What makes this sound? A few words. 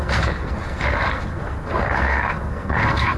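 dog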